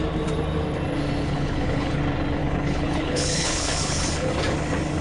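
Scania CN94UB bus heard from inside the saloon: the diesel engine running steadily, with a short hiss of compressed air about three and a half seconds in that lasts about a second.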